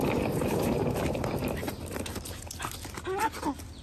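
Wheels of a hard-shell roller suitcase rumbling over rough, cracked concrete, easing off about halfway through. Near the end a dog gives a brief excited whine of greeting.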